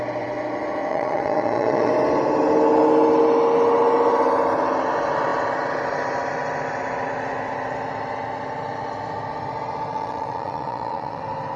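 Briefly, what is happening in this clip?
Sound-fitted OO gauge model of a BR Class 55 Deltic diesel locomotive, its speaker playing a Napier Deltic engine sound.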